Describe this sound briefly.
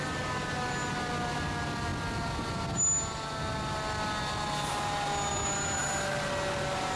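Fire truck sirens slowly falling in pitch over the steady low rumble of fire engines' diesel engines as the convoy crawls past, with a few brief high squeals.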